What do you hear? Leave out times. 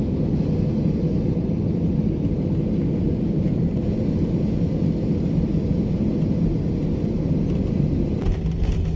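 Cabin noise of a jet airliner on landing: a steady low roar of engines and rushing air.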